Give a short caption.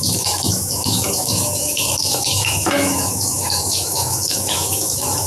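Sahjan (drumstick) flower pakoras in gram-flour batter deep-frying in hot oil in a kadhai. The oil sizzles steadily with dense crackling, and a few louder crackles stand out.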